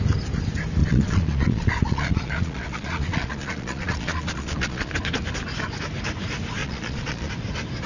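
Dogs panting in quick, short breaths, one close by.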